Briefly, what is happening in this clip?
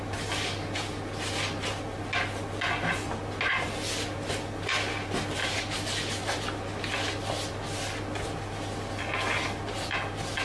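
Gloved hands rolling and stretching yeast dough on a wooden board and handling a foil butter wrapper.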